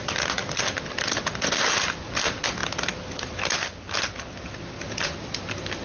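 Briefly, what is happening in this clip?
Plastic layers of a Dayan + MF8 crazy five-layer pentahedron twisty puzzle clicking and clacking irregularly as it is turned by hand to scramble it.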